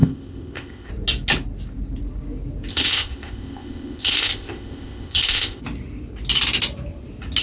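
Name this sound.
ratchet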